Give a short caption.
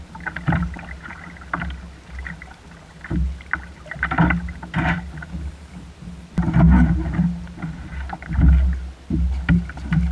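Wind buffeting the microphone and water slapping against a plastic kayak hull, with irregular clicks and splashes as a hooked fish is reeled in and brought alongside the kayak.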